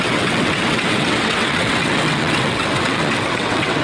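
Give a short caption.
Stationary engine running steadily, belt-driving a groundnut decorticator, with the dense rapid rattle of the machine shelling and sorting peanut pods.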